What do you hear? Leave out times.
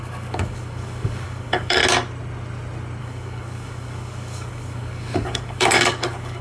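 Pencils being put down and picked up on a table by a watercolour palette, giving short clicks and clatters.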